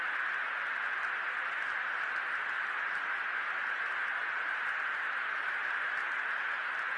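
Steady hiss of a fighter jet's cockpit radio and intercom audio between the aircrew's transmissions, an even band of noise sitting in the middle of the range.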